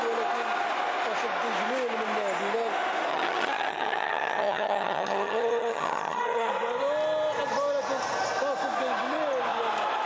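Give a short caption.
Futsal match on a hardwood indoor court: repeated sharp knocks of the ball being kicked and bouncing on the floor, short squeaks of players' shoes and raised players' voices, echoing in a large hall.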